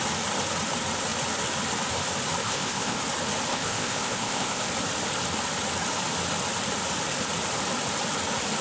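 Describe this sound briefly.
Water rushing steadily over a small weir and down a shallow irrigation ditch, a constant even rush.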